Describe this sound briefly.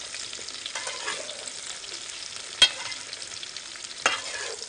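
Bitter gourd pieces frying in a metal pan with a steady sizzle.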